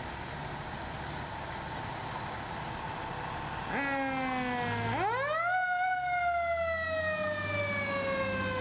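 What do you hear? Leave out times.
Fire engine's engine running with a steady low rumble as it pulls out.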